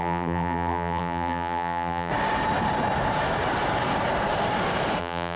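Passenger train running past on the rails, a steady loud rumble and rush of wheels with a high steady whine over it.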